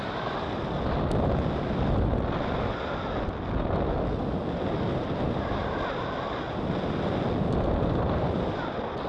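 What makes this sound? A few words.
wind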